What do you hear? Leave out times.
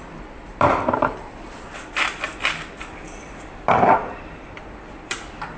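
Kitchen utensils clinking and scraping against a cooking pot while meatballs in sauce are seasoned.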